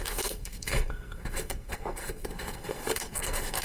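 Shiny trading-card packs crinkling and scraping against the cardboard tray as fingers pry them out of a tightly packed hobby box, with scattered small clicks and a sharper tap about a second in.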